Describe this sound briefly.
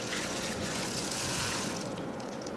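Soft, wet squelches of marinated pork strips being scooped by a gloved hand out of a steel bowl and dropped into a plastic container, several times.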